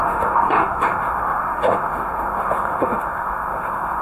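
A few sharp knocks or taps at irregular intervals over a steady hiss: three in the first two seconds and a fainter one about three seconds in.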